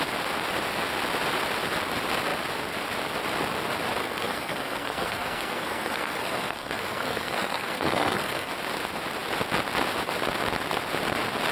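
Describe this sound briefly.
Oxyacetylene cutting torch hissing steadily as it cuts through scrap metal.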